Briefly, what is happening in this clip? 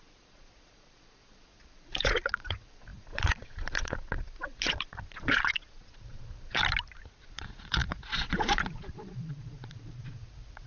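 Irregular knocks, bumps and short gushes of water picked up through the housing of a Water Wolf underwater fishing-line camera as it is jolted about in the water during the fight with a mirror carp.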